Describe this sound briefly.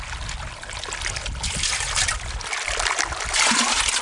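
Water from a shallow stream scooped with a plastic ladle and poured into a metal milk can, trickling and splashing in several separate pours, over a low rumble.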